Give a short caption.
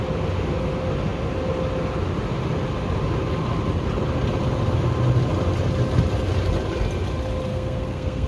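Steady low rumble of a large airport terminal hall, with a faint steady hum running through it, heard while walking through the concourse.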